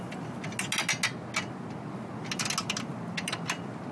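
Wrench and nut driver tightening nuts on bolts through the metal mounting brackets: three short runs of quick metallic clicks.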